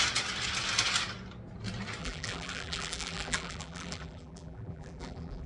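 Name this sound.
paper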